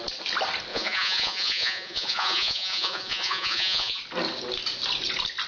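Water splashing and sloshing in a plastic baby bath as hands wash a standing baby, in quick irregular splashes.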